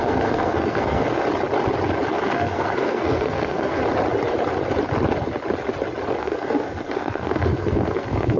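Steady rain falling, a dense hiss of many small drop hits.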